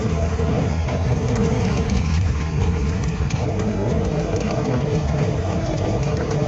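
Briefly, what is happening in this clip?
Cabin sound of a 1957 Moskvich 402 driving on a gravel road.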